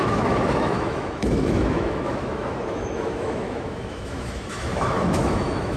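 Bowling alley lane sounds: a loud noisy rumble that starts suddenly and fades over about a second, a sharp crack about one and a half seconds in, and another swell of rumbling and clatter near the end, as of bowling balls rolling and striking pins.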